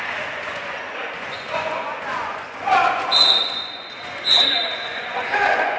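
A referee's whistle blown twice, each steady blast about a second long, over players' voices and a basketball bouncing on the gym floor.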